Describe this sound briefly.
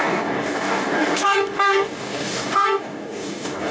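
Bus horn sounding three short blasts, the last a little longer, over the steady running noise of the bus heard from inside the cabin.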